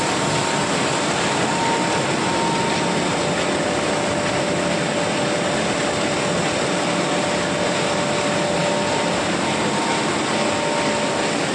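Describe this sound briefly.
Soya chunk plant machinery running: the electric motors and blowers of the nugget dryer and conveyor make a steady, even noise, with a faint whine that comes and goes.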